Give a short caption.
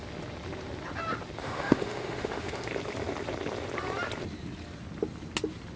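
Chickens clucking and calling several times, over hot oil sizzling in a kadai as a stuffed Mughlai paratha deep-fries.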